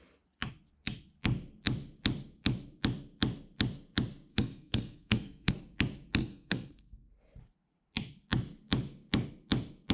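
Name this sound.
hammer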